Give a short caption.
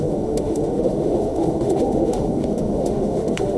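Wood fire crackling in a fireplace.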